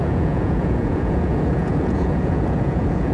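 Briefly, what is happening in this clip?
Steady engine roar and rushing airflow of an Airbus A320 in flight, heard inside the passenger cabin from a window seat; a constant, deep noise that stays even throughout.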